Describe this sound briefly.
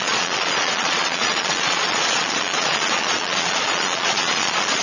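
Heavy rain pouring down steadily on roofs and pavement, a loud, even hiss with no breaks.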